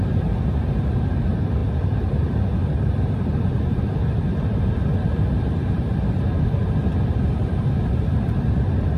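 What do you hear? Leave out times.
Jet airliner cabin noise on final approach, heard from a window seat beside the engine: a steady engine and airflow roar.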